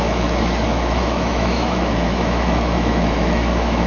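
Steady background hiss with a low electrical hum, unchanging and with no distinct events: the room tone and noise floor of an old videotape recording.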